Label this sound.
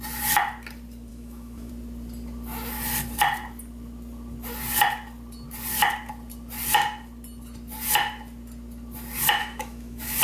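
knife chopping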